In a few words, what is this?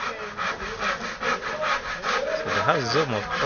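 hand saw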